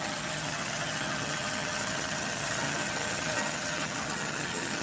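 Small engine of a ride-on miniature diesel-style locomotive running steadily as it pulls a train of riders along the track.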